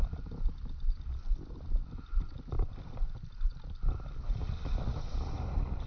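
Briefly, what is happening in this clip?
Wind buffeting the camera microphone in a gusting low rumble, with water splashing and gurgling as a fish is netted and lifted from the river in a landing net.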